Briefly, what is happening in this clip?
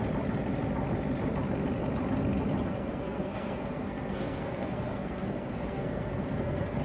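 Veteran wooden boat's engine idling alongside the quay.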